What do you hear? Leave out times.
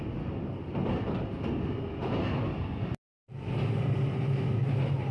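In-cabin running noise of the JR Kyushu Kamome limited express at speed: a steady rumble of wheels on rails.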